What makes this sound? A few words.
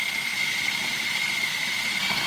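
food processor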